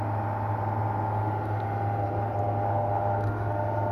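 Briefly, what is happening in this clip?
A steady mechanical hum with a whirring tone that drifts slowly in pitch, like a machine or motor running.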